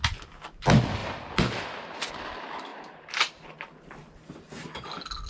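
Shotgun fired twice in quick succession, about two-thirds of a second apart, the first shot the louder, followed by two fainter sharp cracks over the next two seconds.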